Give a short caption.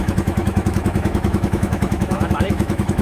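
A small fishing boat's engine running steadily while the boat is under way.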